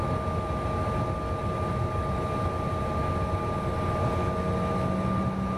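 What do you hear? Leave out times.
Cabin sound of a CRJ-700's rear-mounted GE CF34 turbofan engines running at low power: a steady whine over a low rumble.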